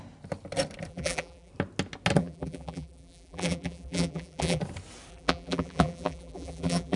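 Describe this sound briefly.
Ratchet with a 10 mm socket clicking in short runs as it unscrews the nuts on a fuel pump access cover, with light metallic clinks of socket and nuts between the runs.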